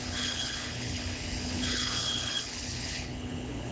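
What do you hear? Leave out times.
Table saw running, its blade cutting through board panels.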